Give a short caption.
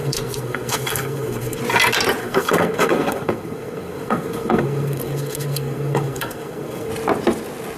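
Scattered clicks and light knocks of gloved hands handling the new hub's sensor wire, snapping its plastic push pins and retainer clips into place along the suspension, with a faint steady hum underneath.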